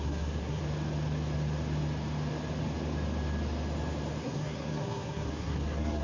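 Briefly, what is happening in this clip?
Steady low hum of an Indian Railways express train's coach as it rolls slowly along a station platform.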